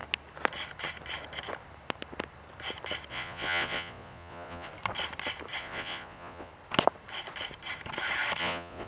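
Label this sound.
footsteps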